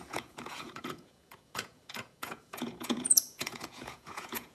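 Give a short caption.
Plastic screw cap and plastic bottle handled by a capuchin monkey twisting the cap off and on: irregular clicks, taps and scrapes of the cap on the threaded neck and the bottle against the table, with a few short high squeaks.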